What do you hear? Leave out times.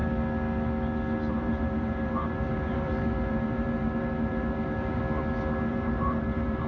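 Airbus A320-232's IAE V2500 turbofan engines at climb power, heard inside the cabin beside the wing: a steady loud drone with several steady humming tones layered over it.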